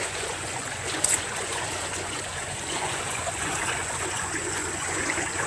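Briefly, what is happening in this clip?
Shallow creek flowing over a sandy bed: a steady rush and trickle of running water.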